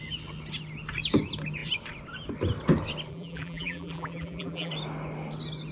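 Songbirds chirping and singing from the surrounding trees, many short calls overlapping, over a steady low hum, with a few brief low sounds a second or so in and again near the middle.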